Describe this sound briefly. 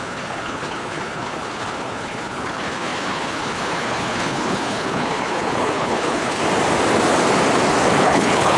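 Surf washing in over the shallows of a sandy beach.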